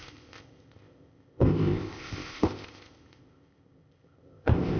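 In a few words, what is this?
fireworks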